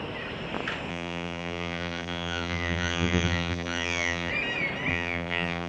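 Outdoor birds calling: from about two seconds in, many short, high chirping calls overlap and grow busier, over a steady background with a few low bumps about three seconds in.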